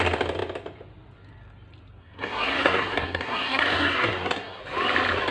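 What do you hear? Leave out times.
Electric hand mixer beating runny chocolate cake batter in a bowl as hot water is mixed in a little at a time.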